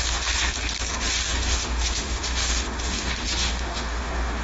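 A tampon's wrapper being torn and peeled open by hand: a faint, quick run of small crinkles and tearing crackles that stops about three and a half seconds in.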